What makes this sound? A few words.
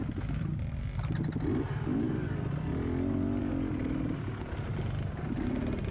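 motorcycle engine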